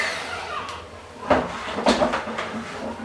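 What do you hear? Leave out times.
Electric hand mixer beating egg whites to stiff peaks in a glass bowl, its motor whining steadily.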